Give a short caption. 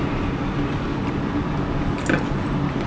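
Drinking cold yeolmu naengmyeon broth straight from a stainless steel bowl.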